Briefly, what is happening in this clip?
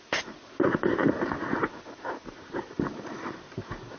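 Gloved hands handling and adjusting an action camera on its mount. There are a couple of sharp clicks.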